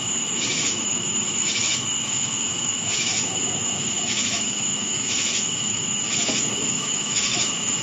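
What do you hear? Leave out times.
Crickets chirping.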